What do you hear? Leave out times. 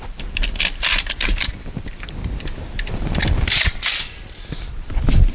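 Metallic clicks and rattles of an AR-15 rifle being handled while its magazine is pulled out and seated again.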